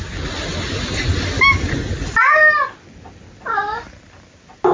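Maine Coon cats meowing: a brief high call about one and a half seconds in, then a louder, rising-and-falling meow and a shorter, lower one.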